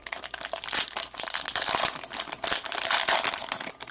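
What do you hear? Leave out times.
Plastic wrap and a foil card-pack wrapper being torn open and crumpled by hand, in three bursts of crinkling.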